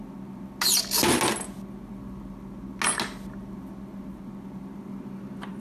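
Brass rifle cases clattering about half a second in, with ringing metal-on-metal hits against the aluminium foil tray, then a shorter metallic clink about three seconds in. This is the case handling of a homemade induction case annealer. A steady low hum runs underneath.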